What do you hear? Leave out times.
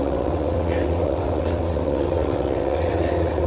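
Racing motorcycle engine idling steadily, a constant low engine note under faint voices.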